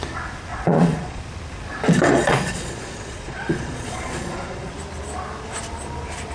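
Sharp knocks and clatters of a wooden board being set in place on a clamped wooden chest: one knock about half a second in, then a louder cluster of knocks a little over one and a half seconds in, then a few faint taps.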